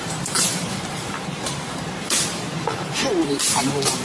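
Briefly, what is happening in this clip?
A few sharp clicks spaced irregularly, about five in all, over a faint steady hiss.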